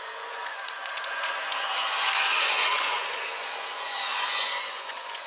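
Plastic jar handled and turned in the hands, with a few sharp clicks at first. Then a scraping, rubbing noise swells to its loudest about halfway through, eases off, and rises briefly again.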